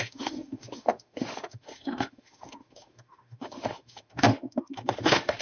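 Clear plastic shrink-wrap crinkling and tearing as it is pulled off a small cardboard box, in a run of irregular crackles; the loudest come a little under four and a half seconds in and again about half a second later.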